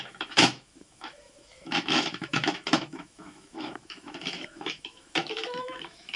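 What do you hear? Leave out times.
Plastic wrestling action figures knocking and tapping against a plastic toy stage as they are handled: an irregular run of small clicks and knocks.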